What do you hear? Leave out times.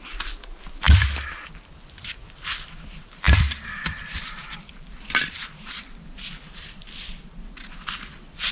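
Wood being chopped with an axe: four sharp strikes at uneven intervals, each with a short ring, and lighter knocks and crunching between them.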